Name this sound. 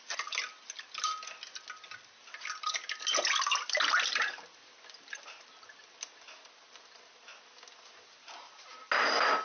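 dripping water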